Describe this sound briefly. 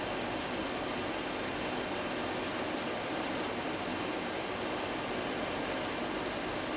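Steady cockpit noise of a Boeing 737 on final approach: its jet engines at approach power mixed with airflow over the fuselage, with a thin high-pitched whine above it.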